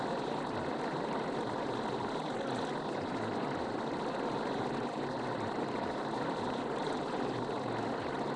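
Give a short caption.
Steady, even background noise like a hiss, with no breaks or changes in level.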